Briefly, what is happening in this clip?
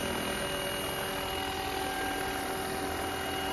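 Electric 12S-powered scale RC helicopter spooling up.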